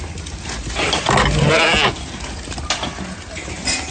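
A Zwartbles ewe bleats once, a wavering call about one and a half seconds in, just after a knock of sheep jostling against the gate. Quieter taps and rustles of the crowding flock follow.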